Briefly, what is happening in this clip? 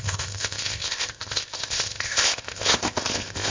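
Foil wrapper of a trading-card pack being torn open and crinkled in the hands.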